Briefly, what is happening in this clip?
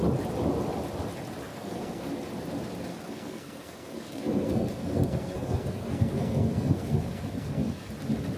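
Thunder from a close lightning strike.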